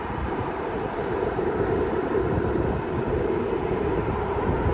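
Jet airliner engines running steadily, with gusty wind rumbling on the microphone.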